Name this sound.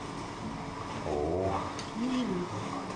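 restaurant ambience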